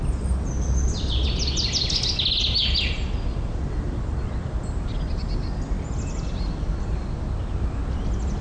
Lautertal, Germany - An Unexpected Woodpecker
After an unproductive period waiting to record woodpeckers I was approaching the equipment to dismantle and return to base when a woodpecker drummed above me and to the left. Being so close it was quite startling.